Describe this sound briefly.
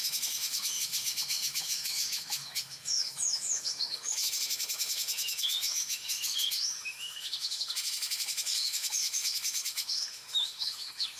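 White-rumped shama (murai batu) singing.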